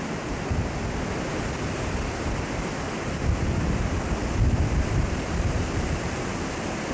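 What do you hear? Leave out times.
Category 1 hurricane wind and heavy rain: a steady, loud rushing hiss with gusts buffeting the microphone.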